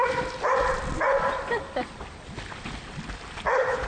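A dog yelping in short, high, excited cries: four quick yelps in the first two seconds, a pause, then another near the end.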